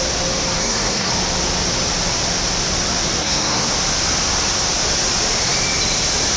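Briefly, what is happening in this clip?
Steady, loud hissing rush of running water in an indoor water-park hall.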